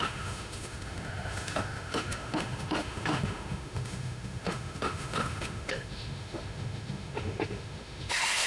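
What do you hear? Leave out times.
Many short, sharp knocks at an irregular pace.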